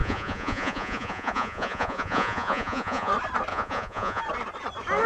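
A flock of domestic ducks, Indian Runners among them, quacking and chattering together as they walk out, many short overlapping calls.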